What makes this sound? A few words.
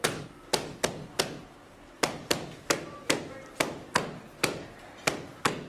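knocks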